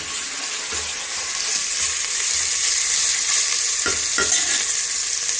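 Chopped onions sizzling as they fry in an open pressure cooker while being stirred with a metal ladle. The ladle knocks against the pot a few times about three and a half seconds in.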